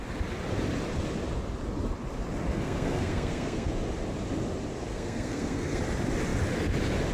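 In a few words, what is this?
sea waves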